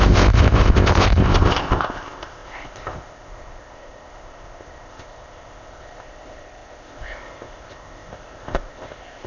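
Car crash heard from inside the car: a loud, continuous clatter of impacts and scraping that stops suddenly about one and a half seconds in. It is followed by a low steady rumble with scattered small knocks and one sharper knock about eight and a half seconds in.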